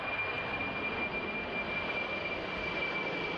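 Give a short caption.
Four-engine Boeing 747 freighter climbing out after takeoff and passing overhead: a loud, steady jet roar with a high whine that slowly falls in pitch as the aircraft goes over and away.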